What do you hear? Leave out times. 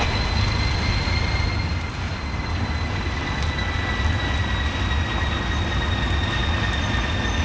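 Alco RS-1 diesel-electric locomotive, with its six-cylinder turbocharged engine, running with a freight train.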